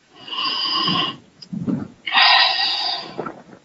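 A woman's audible breaths: a softer one about half a second in, then a louder, longer one a little past the two-second mark, taken while shifting between yoga poses.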